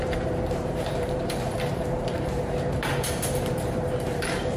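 Steady hum with a faint constant tone, broken by a few sharp knocks and clatters as a car radiator is worked loose and lifted out; the loudest knocks come about three seconds in and again near the end.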